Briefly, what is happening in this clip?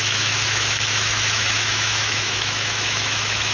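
Pork belly and other meats sizzling steadily in fat on a griddle pan over a portable burner.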